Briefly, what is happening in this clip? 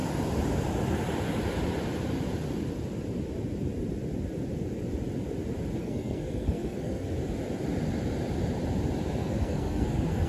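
Heavy surf breaking and washing up a beach, with the hiss of the wash swelling several times, under steady wind rumble on the microphone.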